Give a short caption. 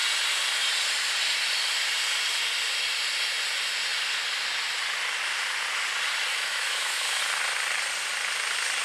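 Airbus (Eurocopter) EC135 twin-turbine helicopter running with rotors turning.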